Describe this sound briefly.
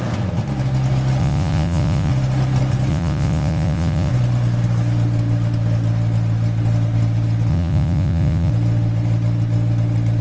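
McLaren 720S twin-turbo V8 through an Fi Exhaust valvetronic exhaust system: a quick rev, a steady idle.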